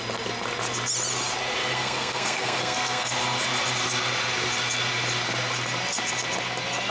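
Tamiya CR-01 Unimog radio-controlled rock crawler grinding slowly up rocks: a steady electric-motor and gearbox whine, with small clicks and scrapes from the tyres on stone. The motor speeds up briefly near the end.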